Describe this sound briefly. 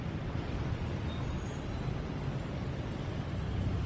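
Airbus A321 jet engines at takeoff thrust as the airliner lifts off and climbs away.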